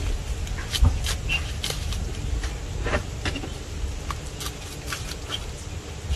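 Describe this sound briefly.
A knife blade cutting and scoring the soft bark of a freshly scraped Ceylon cinnamon branch into sections for peeling, giving scattered short sharp clicks and scrapes.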